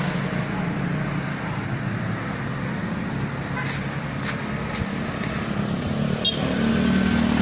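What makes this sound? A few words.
truck engine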